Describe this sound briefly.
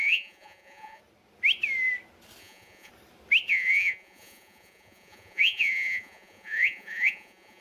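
Alexandrine parakeet whistling.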